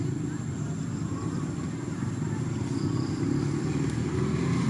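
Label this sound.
vehicle engine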